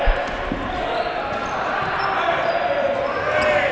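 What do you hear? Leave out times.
Gym ambience during a dodgeball game: indistinct players' and spectators' voices echoing in the hall.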